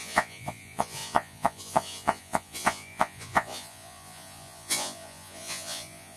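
Garlic cloves being crushed on a flat stone grinding slab with a hand-held grinding stone: sharp knocks about three a second, stopping a little past halfway. Then a metal spatula stirring boiled bottle gourd leaves in a wok, with a brief scrape about four and a half seconds in.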